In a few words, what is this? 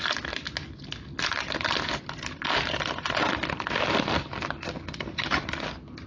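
foil wrapper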